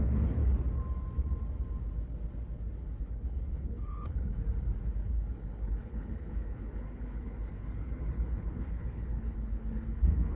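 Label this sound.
rumble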